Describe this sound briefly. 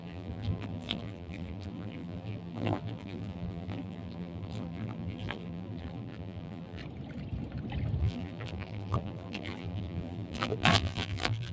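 Longline being hauled by hand over a small fishing boat's gunwale.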